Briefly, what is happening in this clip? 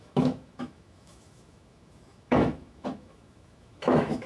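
A series of sharp knocks and clunks, about eight in all, some with a short ring: spice containers and a cup set down and moved on a wooden kitchen worktop beside a glass jar.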